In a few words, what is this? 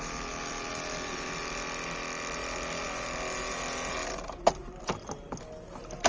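electric motor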